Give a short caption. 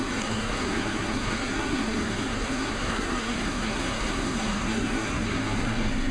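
2004 Hyundai Accent's 1.6-litre four-cylinder engine idling steadily.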